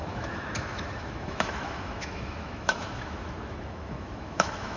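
Badminton rackets striking a shuttlecock in a fast rally: three sharp hits about a second and a half apart, and a fainter one near the start, over steady arena background noise.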